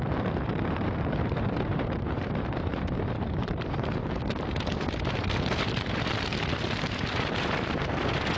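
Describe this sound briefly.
Wind buffeting the microphone over a tour boat's engine running steadily.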